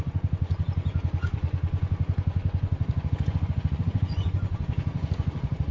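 An engine running steadily close by, a fast, even low throb that does not change.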